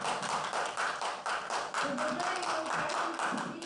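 Hand clapping in a quick, steady rhythm, about five claps a second, stopping just before the end; voices talk over it from about halfway.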